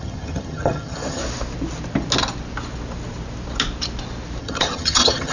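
A few scattered light clicks and a faint paper rustle as the paper stitch sample is handled and taken off an industrial sewing machine; the machine is not running.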